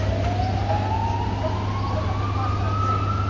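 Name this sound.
siren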